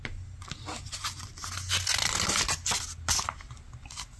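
A page of a paper picture book being turned: soft rustles and small clicks of the paper, with the loudest swish of the sheet a little past two seconds in.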